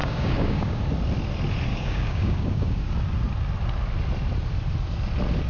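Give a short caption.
Wind rushing over an action camera's microphone on a moving bicycle, a steady rough rush with heavy low rumble.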